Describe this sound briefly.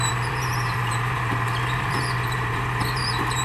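JCB JS81 excavator's diesel engine running steadily under load as the machine climbs onto a flatbed lorry.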